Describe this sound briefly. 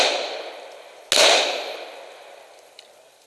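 Handgun shots.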